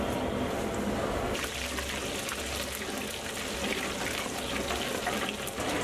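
Mustard and cumin seeds sizzling in hot oil in a large kadai: a steady frying hiss with many small crackles and pops, as the spices are tempered.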